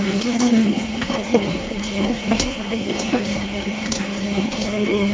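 Front-loading washing machine running, its drum turning with a steady motor hum, with scattered light clicks and taps over it.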